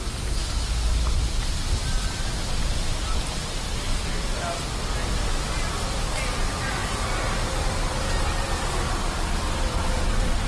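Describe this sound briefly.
Street ambience.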